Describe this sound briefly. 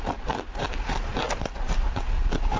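Close-miked crunching and chewing of frosty chunks of ice: a fast, uneven run of sharp crackling crunches.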